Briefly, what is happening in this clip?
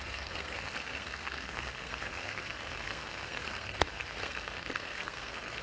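Steady rain falling onto wet asphalt with a thin film of standing water, an even hiss of countless drops. A single sharp tick stands out late on.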